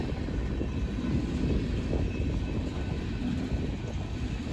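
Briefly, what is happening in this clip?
Empty coal cars of a freight train rolling past on the track.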